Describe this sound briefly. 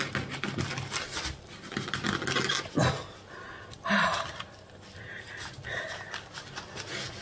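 Kitchen knife sawing back and forth through a hard compressed coconut-coir brick, a scratchy rasp at each stroke.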